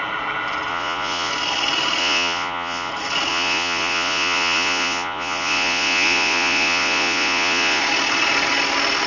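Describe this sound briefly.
Carbide scraper shaving the inside of a bore in a wooden wheel blank spinning on a Laguna Revo 12/16 wood lathe.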